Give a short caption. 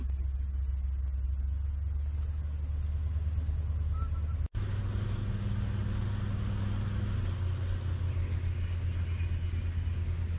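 Big rescue truck's engine running as it drives, heard from inside the cab as a loud, steady low drone whose pitch shifts up and down a few times with speed.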